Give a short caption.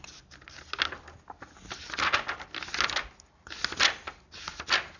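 Paper being handled.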